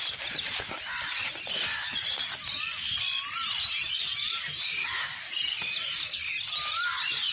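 Many birds chirping together, with a separate whistled call that rises and falls, repeated several times in the middle and once more near the end.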